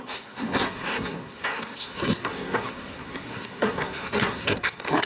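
A spirit level knocking and scraping against a steel half oil drum as it is set in place and moved for marking out, giving scattered light clicks and knocks with faint rubbing between them.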